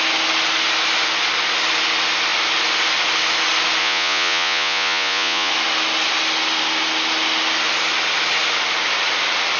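Steady drone of a Piper Warrior's four-cylinder Lycoming engine and propeller in flight, mixed with wind rush, heard inside the cabin.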